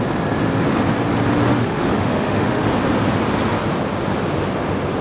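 Wind roaring over a helmet-mounted camera on a sport motorcycle at speed, with the engine's low steady drone under it, plainest in the first two seconds.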